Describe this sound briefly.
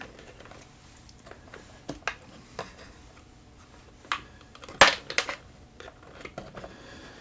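Irregular small clicks, taps and knocks of hands handling pedalboard parts and power cables.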